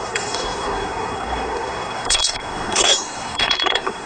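Parts of a small antique brass microscope clinking and knocking against each other as they are handled. There are two sharp clicks about halfway, a ringing metallic clink a moment later, then a quick run of small clicks.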